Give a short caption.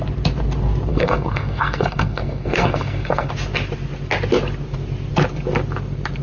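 Hands squeezing and kneading a wet, foamy slime-like mix of paint, glue and bath products in a glass bowl.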